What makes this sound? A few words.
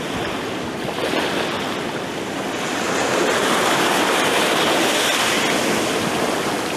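ocean waves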